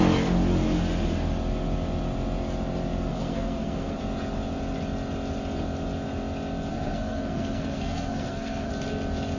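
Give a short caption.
A machine running steadily in the workshop.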